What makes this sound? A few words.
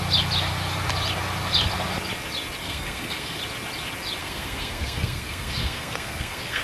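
bird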